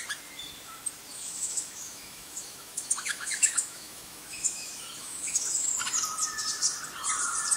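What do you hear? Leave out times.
Bushland bird chorus: several birds calling at once.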